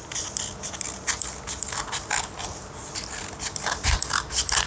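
Scissors cutting a sheet of paper in a run of short snips, faint and sparse at first, then quicker and louder from about four seconds in.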